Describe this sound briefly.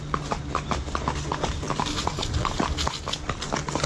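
Horses' hooves clip-clopping on a paved road at a walk.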